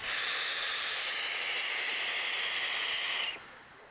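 Dark Horse RDA clone being fired and drawn on: a long, loud hiss of the coil firing and air rushing through the atomizer's airflow holes, cutting off about three and a half seconds in.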